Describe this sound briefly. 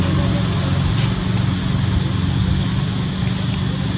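Steady outdoor background: a thin, constant high-pitched insect drone over a low rumble, with a few faint clicks.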